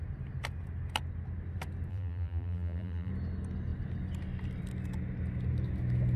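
A steady low engine hum that grows louder about six seconds in, with scattered sharp clicks and rattles of drone gear being handled in a foam-lined plastic hard case.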